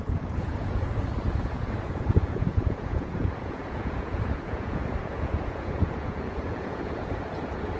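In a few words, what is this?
wind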